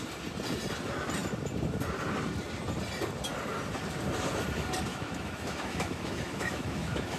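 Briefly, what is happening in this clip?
Pakistan Railways passenger train running, heard from on board: a steady rumble of wheels on the rails, with irregular clicks from the rail joints.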